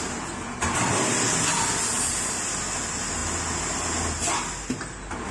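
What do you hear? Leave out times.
Wire mesh fence welding machine running.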